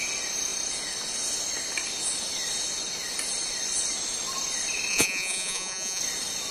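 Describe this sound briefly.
Night insect chorus: a steady high-pitched trilling.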